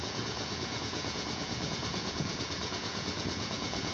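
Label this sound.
helicopter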